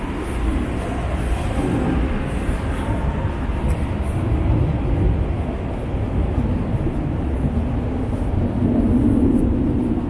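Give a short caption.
Steady city street ambience: a low hum of distant traffic, with faint voices now and then.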